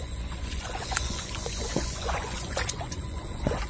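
Water sloshing and splashing in irregular strokes as someone wades through shallow floodwater, with a steady high-pitched trill going on throughout.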